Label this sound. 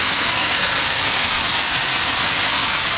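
waterfall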